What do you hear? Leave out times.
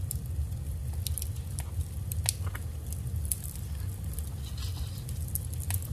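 Irregular small clicks and taps of paper and craft materials being handled, over a steady low hum.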